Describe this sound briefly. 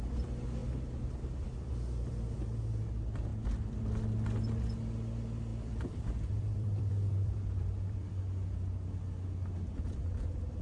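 Deep, steady engine and exhaust rumble of a Nissan GT-R and the following car driving slowly, heard from inside the following car's cabin.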